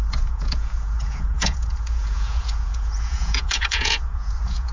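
Handling noise as screws are undone behind a car's dashboard: scattered sharp clicks and small metallic clinks, the two loudest about one and a half and three and a half seconds in, over a steady low rumble.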